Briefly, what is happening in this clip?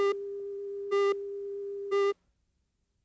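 Tape countdown leader audio.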